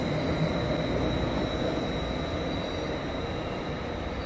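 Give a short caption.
Greater Anglia Class 755 Stadler bi-mode multiple unit running past the platform.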